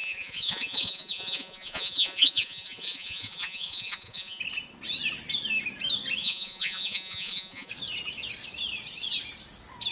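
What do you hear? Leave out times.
White-rumped shama singing: a long run of rapid, varied high phrases mixed with clicking notes, broken by a few brief pauses.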